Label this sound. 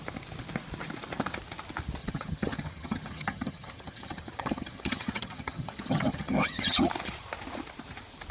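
horse hooves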